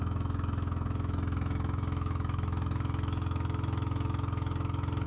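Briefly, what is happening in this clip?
Outrigger bangka's engine running steadily under way: a loud, constant low drone.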